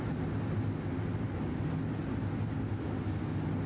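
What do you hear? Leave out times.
A steady low hum.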